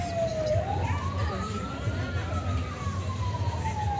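A siren wailing slowly: one clear tone that glides down, turns and rises again about a second in, then falls slowly toward the end, over a steady low rumble.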